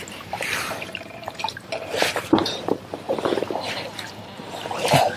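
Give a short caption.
Kayak being paddled through shallow, weedy marsh water: dripping and small splashes from the paddle.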